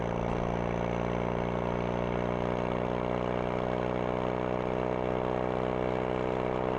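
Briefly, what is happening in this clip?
Ford Focus RS engine and exhaust.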